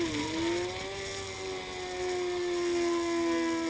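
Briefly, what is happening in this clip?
Suzuki GSX-R inline-four sportbike engine heard on board at track speed.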